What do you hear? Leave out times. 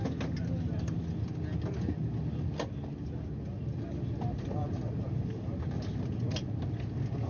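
Inside the cabin of an Airbus A321 taxiing slowly after landing: a steady low hum from the engines at taxi idle, with scattered sharp clicks and rattles from the cabin.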